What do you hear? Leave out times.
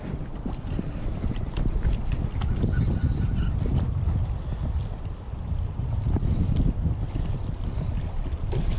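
Steady hiss of a shallow creek running over gravel.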